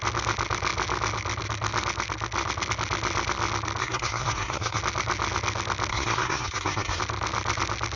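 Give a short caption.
Small fishing boat's motor running steadily under way at speed, close to the microphone, with a fast, even beat.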